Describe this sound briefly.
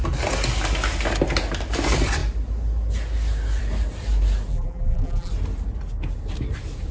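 Hands working food in a home kitchen.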